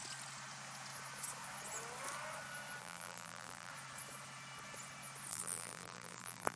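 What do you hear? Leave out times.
Pond-edge ambience from an outdoor wildlife camera microphone: busy high-pitched ticking and chirping over a steady low electrical hum.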